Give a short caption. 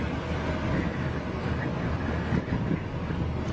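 Steady drone of a moving vehicle at highway speed: engine hum with wind and road noise, sounding without let-up.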